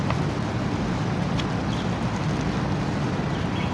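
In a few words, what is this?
bird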